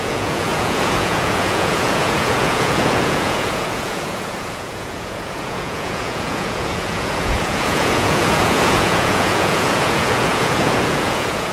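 Ocean surf washing onto a beach: a steady rushing noise that swells, eases off about halfway, and swells again before falling back near the end.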